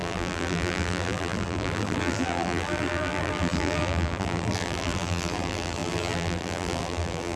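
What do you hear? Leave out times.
Several motocross bikes revving and running around an indoor arenacross track, their engine notes rising and falling over steady, echoing arena noise.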